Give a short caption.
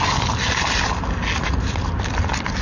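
Plastic instant noodle sachets crinkling and tearing as they are handled and ripped open, a run of crackly rustles throughout.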